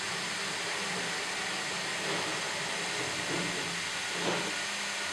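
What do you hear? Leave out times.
Fİ.120 hydraulic vertical band saw sawing a log fed on an automatic log carriage: a loud, steady machinery hiss with a thin high whine running through it, and a few short knocks and clunks scattered through.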